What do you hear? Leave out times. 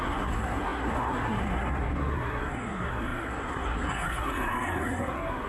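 Street traffic on a wide city avenue.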